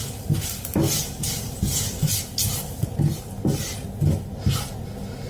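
Wooden spatula scraping and stirring around a non-stick frying pan toasting coconut flakes and garlic, in repeated short strokes about two a second.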